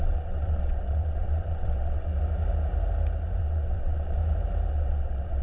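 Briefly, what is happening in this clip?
Light-sport aircraft's engine and propeller running, with wind noise inside the cabin on approach and landing.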